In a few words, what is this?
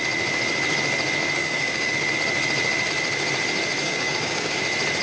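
aircraft engine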